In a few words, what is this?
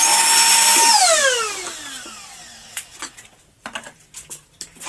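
table saw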